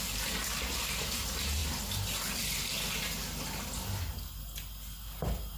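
Water running from a kitchen tap into a steel bowl of broccoli florets, stopping about four seconds in. A single sharp knock about a second later.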